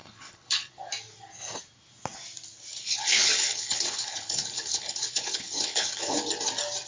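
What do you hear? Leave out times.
A spoon clinks a few times against a glass bowl as curd is added.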